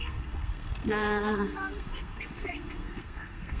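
City street traffic: a steady low rumble of road vehicles passing. A woman says a single short word about a second in.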